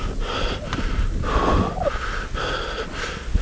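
Skis scraping over thin, crusty snow in a run of short turns down a steep slope, the noise rising and dipping with each turn, with the skier breathing hard between turns. The snow cover is thin, with rock close beneath.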